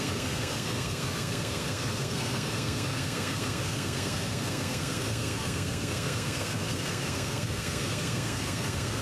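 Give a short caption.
Fiatagri combine harvester running steadily at working speed while its unloading auger empties wheat grain into a trolley.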